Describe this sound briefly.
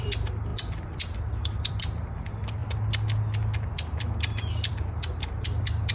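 Baby grey squirrel suckling from a feeding syringe's nipple.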